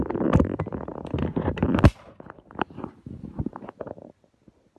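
Close handling noise from items and their packaging being moved about: dense crackling and rustling, a sharp loud knock about two seconds in, then scattered clicks and taps that die out.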